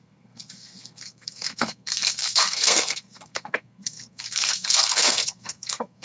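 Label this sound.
card pack wrapper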